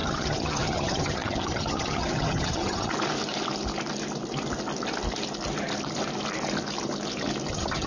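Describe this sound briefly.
Seafood sauce simmering in a pot, bubbling with many small pops.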